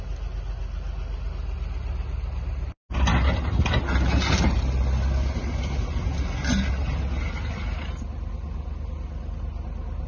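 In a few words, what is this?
diesel engine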